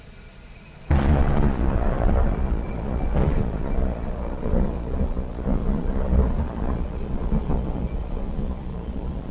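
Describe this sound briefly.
Thunder.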